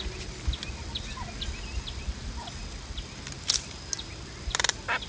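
Mynas giving several harsh, rasping calls in quick bursts in the last two seconds, over faint scattered chirps earlier on.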